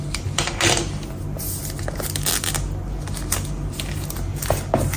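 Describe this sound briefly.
Clear plastic wrap on a small cardboard box crinkling and tearing as it is peeled off, with the box rubbed and turned in the hands.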